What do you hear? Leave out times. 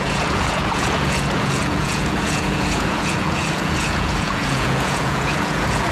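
Steady wind noise on an action camera's microphone over gently lapping shallow sea water.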